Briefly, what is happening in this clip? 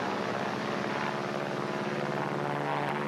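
Piston engines of a propeller-driven bomber droning steadily in flight, with a slight waver in pitch.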